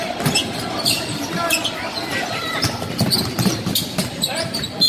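A basketball is dribbled on a hardwood gym floor, with sneakers squeaking during play. Near the end a short, sharp, high squeal is the loudest sound.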